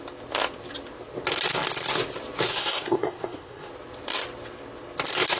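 A deck of tarot cards being shuffled by hand in four short bursts with quiet pauses between them.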